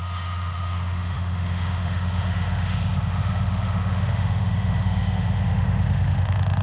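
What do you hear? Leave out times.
Guimbal G2 Cabri helicopter in flight, its four-cylinder piston engine and rotor making a steady hum that grows louder as it approaches.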